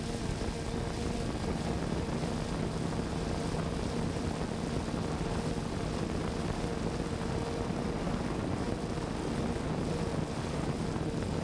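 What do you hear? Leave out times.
3DR Solo quadcopter's electric motors and propellers running steadily, a constant whirring hum with several held tones, picked up close by the GoPro mounted on the drone itself.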